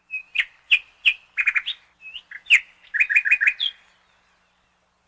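A bird chirping: a string of short, bright chirps, some coming in quick runs of three or four, that stops about four seconds in.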